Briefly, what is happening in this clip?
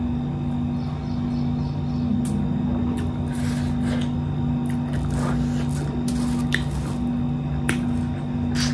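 Eating by hand: wet chewing and lip smacks.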